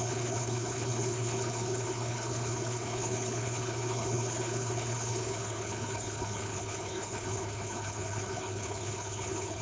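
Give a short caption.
Champion No. 50 electric forge blower running, its motor and fan making a steady hum.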